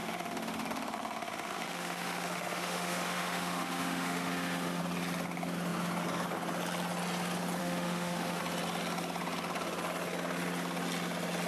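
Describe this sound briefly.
Robinson R22 helicopter lifting off and climbing away: a steady engine and rotor drone with a strong low hum.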